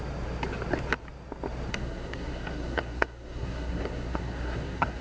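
Scattered sharp metal clicks and taps of hand tools working a snap ring inside a 41TE automatic transmission case, over a steady shop hum; the loudest clicks come about one and three seconds in.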